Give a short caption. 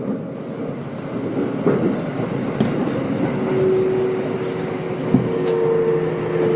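Kintetsu 1031 series electric train running on rails with Hitachi GTO-VVVF traction, its wheels knocking over rail joints.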